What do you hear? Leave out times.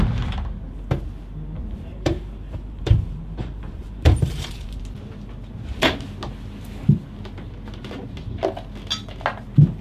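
Small household handling sounds.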